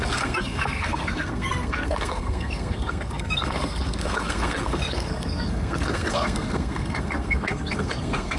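A crowded flock of mallards, gulls and whooper swans calling: a continuous busy chorus of duck quacks and many short, sharp bird calls.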